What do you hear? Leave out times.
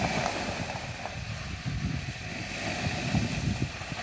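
Hyundai Santa Cruz pickup running at low speed: a low rumble with a few faint clicks of gravel under the tyres.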